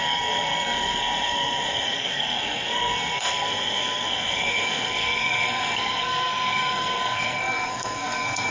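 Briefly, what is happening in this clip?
Cooling fans of a Puhui T-862++ infrared BGA rework station running during a GPU reflow, a steady whine with a few tones that shift slightly in pitch.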